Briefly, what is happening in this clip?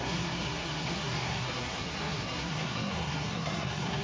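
Subaru Legacy RS Group A rally car's turbocharged flat-four boxer engine running with the bonnet open.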